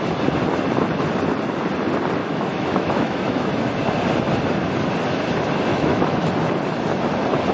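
Steady rolling noise of a passenger train carriage's wheels on the rails, heard through an open carriage window, with wind buffeting the microphone.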